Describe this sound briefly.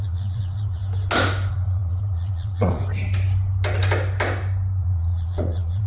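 Scattered metallic clicks and knocks as a bench vise is bolted down to a steel welding table.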